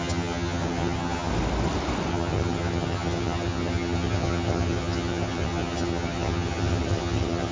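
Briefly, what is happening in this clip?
Steady rushing of water running through a concrete weir spillway.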